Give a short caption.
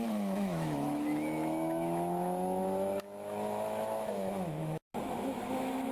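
Rally car engines revving hard through tight corners, the pitch repeatedly climbing and dropping as the drivers accelerate, lift and change gear. Three brief silences split it into separate passes.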